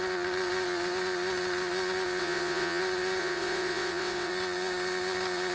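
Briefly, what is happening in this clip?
SuperTigre G51 two-stroke glow engine running at high throttle on a test stand, spinning a 10x6 propeller: a loud, steady high-pitched buzz that wavers slightly. The freshly rebuilt engine is still being broken in, its needle not yet leaned to peak.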